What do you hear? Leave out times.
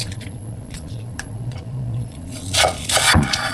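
Kitchen knife slicing and splitting green garlic stalks on a wooden cutting board: irregular taps of the blade on the board and crisp scraping cuts through the stalks.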